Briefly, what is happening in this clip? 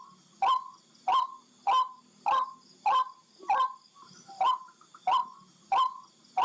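White-breasted waterhen calling.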